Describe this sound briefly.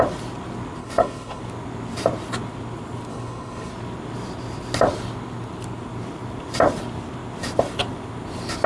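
Chef's knife slicing an apple into wedges on a wooden cutting board.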